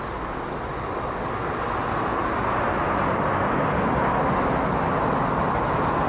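Diesel locomotives hauling a freight train up a steep grade, their engines working under load, the sound growing steadily louder as the train approaches.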